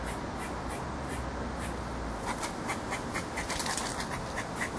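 Squirrel giving a rapid series of short, quack-like alarm barks, about three a second, getting louder from about halfway through.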